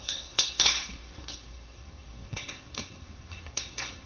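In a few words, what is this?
Lego bricks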